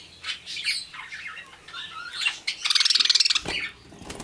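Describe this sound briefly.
Budgerigars chirping in many short calls.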